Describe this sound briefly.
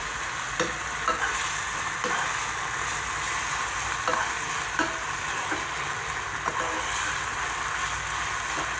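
Minced pork sizzling in a non-stick frying pan with soy sauce. A metal tablespoon stirs it, scraping and clicking against the pan at irregular moments over the steady frying.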